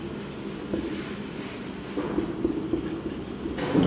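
Marker pen writing on a whiteboard: faint, uneven strokes of the felt tip across the board.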